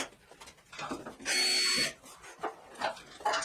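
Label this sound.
cordless drill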